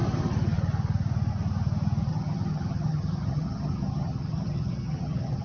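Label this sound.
vehicle engine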